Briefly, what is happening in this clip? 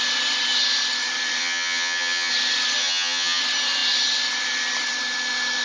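SawStop table saw running at full speed through a cut in a blue plastic sheet, a steady high whine over a hiss.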